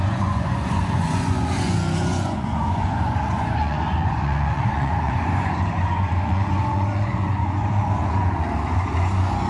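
A field of stock cars racing on a short oval, many engines running at once, with engine notes rising and falling as the cars pass and work through the turns.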